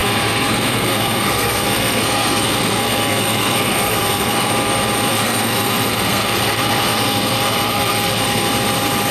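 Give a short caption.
Steady jet turbine whine from a Boeing 737-800, with several high tones held constant over an even rushing noise and no change in pitch.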